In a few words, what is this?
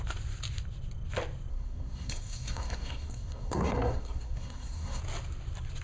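paper rustling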